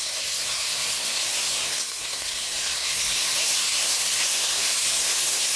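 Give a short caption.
Julienned chicken breast sizzling as it fries in hot vegetable oil in a stainless steel pot, stirred with a wooden spatula. A steady frying hiss with a few sharp clicks.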